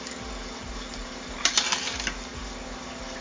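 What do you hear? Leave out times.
Cookware clinking.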